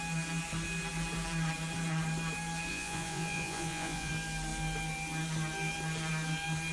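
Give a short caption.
Random orbital sander starting up and running steadily, sanding the old finish off a wooden dresser top.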